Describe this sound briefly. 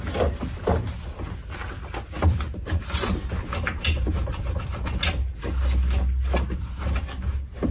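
Gloved hands rubbing and scrubbing in the plastic detergent drawer of a Beko washing machine, with irregular small clicks, knocks and scrapes.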